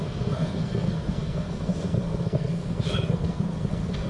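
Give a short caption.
Steady low rumble of outdoor city street ambience, with faint voices passing briefly.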